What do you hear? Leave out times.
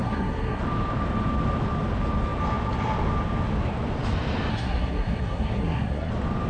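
Steady wind rumble on the microphone from riding a bicycle, mixed with city street traffic.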